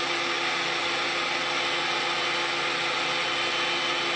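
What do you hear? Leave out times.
Electric chain mortiser running and cutting into a squared timber beam.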